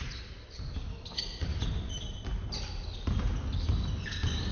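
Basketball game sounds on a wooden gym floor: sneakers squeaking in short, high chirps again and again, among the knocks of the ball and players' feet.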